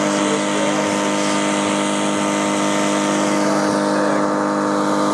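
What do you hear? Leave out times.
Two-stroke Suzuki engine on a 17-inch Toro push mower running at a steady pitch as it cuts through thick grass and clover.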